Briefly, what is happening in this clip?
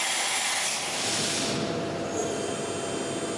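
VMC 600e CNC vertical machining centre running a tool change from its carousel.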